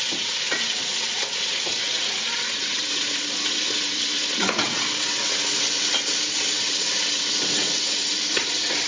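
Pieces of rabbit frying in hot oil in a stainless steel pot, a steady sizzle, with a few sharp clicks of the utensil against the pot as the pieces are turned. A faint steady hum joins about two and a half seconds in.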